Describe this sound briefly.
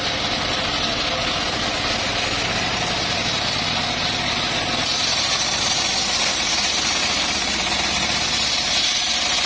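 Homemade bench circular saw running steadily as its blade rips lengthwise through logs, a continuous loud mechanical noise.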